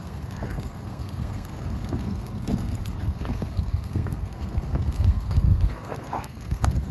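Dry leaf litter and brush burning with scattered crackles and pops, over a low, gusting rumble of wind.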